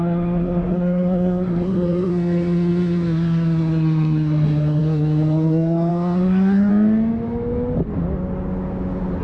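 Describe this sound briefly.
A vehicle engine accelerating.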